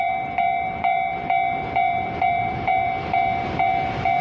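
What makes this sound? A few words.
train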